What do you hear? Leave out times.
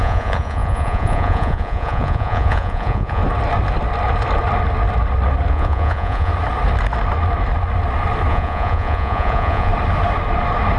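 Steady wind rumble on a bicycle's handlebar-mounted camera while riding in traffic, mixed with road noise and passing vehicles.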